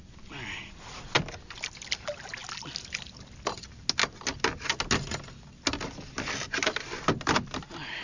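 Irregular plastic clatter and knocks of gear being handled in a kayak as a fish measuring board is stowed, over a low rumble.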